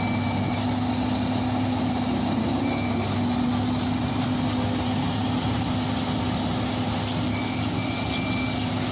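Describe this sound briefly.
Combine harvester running steadily while cutting wheat.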